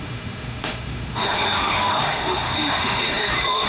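A single click, then the TV broadcast of a basketball game comes in about one and a half seconds in: commentator speech over arena sound, with short high squeaks from the court and a steady high tone.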